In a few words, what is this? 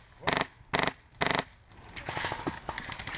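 airsoft gun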